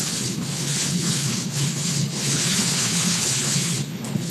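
Paint roller rolling wet paint onto a wall: a steady rubbing hiss, broken by brief dips about every half second as the strokes go up and down.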